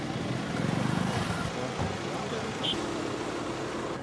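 A car's engine running as it drives up slowly, over the chatter of a crowd of men.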